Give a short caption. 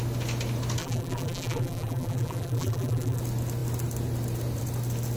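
Rain pattering.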